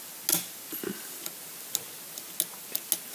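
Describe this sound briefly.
Hook pick and tension wrench working the pins of a spool-pinned pin-tumbler lock cylinder: irregular light metallic ticks.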